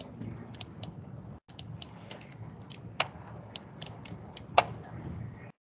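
Computer mouse buttons clicking: a series of light, sharp clicks, many in close pairs, with two louder clicks in the second half, over a low steady hum.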